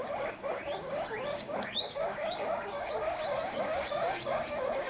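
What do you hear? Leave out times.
Baby guinea pigs squeaking, a rapid unbroken stream of short high calls from several pups at once.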